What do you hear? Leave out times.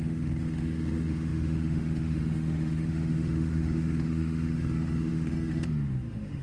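Rotax 582 two-stroke twin engine of a 1987 Spectrum Beaver ultralight running steadily at taxi power.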